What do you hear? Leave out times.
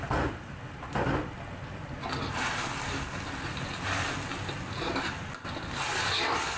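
Metal spatula scraping and clinking against a stainless steel wok as a milk sauce is stirred.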